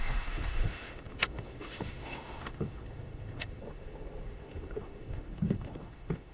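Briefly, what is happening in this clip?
Water lapping against a small fishing boat's hull with light wind, with a few sharp clicks.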